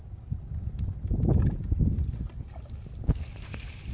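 Water sloshing as a collapsible mesh fish trap is handled in shallow river water, over wind rumbling on the microphone. A sharp knock comes a little past three seconds in, then a steady hiss as the net is lifted and water runs out of it.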